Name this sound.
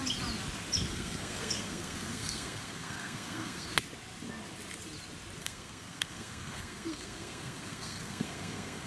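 bird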